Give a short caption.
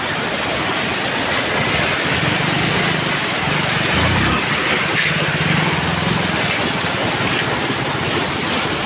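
Floodwater of heavy-rain runoff rushing and churning over fields and a road.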